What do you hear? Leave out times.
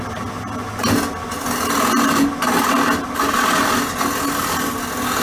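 Wood lathe running with a steady hum.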